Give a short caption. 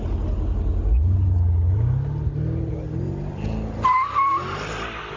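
Porsche Panamera Turbo's twin-turbo V8 revving hard as the car is spun.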